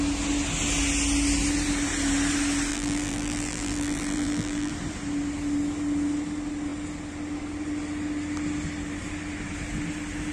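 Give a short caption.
Diesel tractor with a front snow blade working close by.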